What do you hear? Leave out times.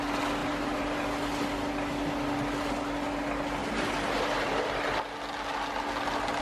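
Belt-driven rotating drum machine running steadily.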